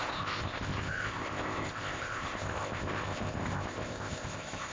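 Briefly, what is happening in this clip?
Boston Whaler motorboat under way: wind buffeting the microphone in gusts, with water rushing along the hull and a low rumble beneath.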